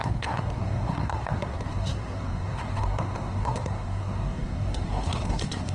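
Clear plastic lids being pressed and snapped onto thin plastic food containers: a scattered series of short, sharp plastic clicks at irregular intervals.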